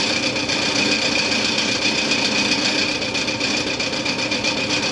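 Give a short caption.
Toyota 5L four-cylinder diesel engine running at idle with an even diesel clatter.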